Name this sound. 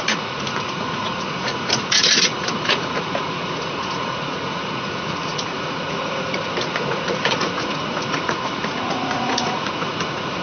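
knocking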